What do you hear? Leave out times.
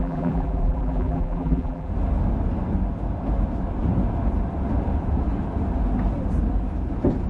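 Steady low rumble of a passenger train running, heard from inside the carriage.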